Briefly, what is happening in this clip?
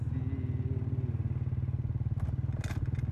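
Small motorcycle engine running steadily while riding along a street.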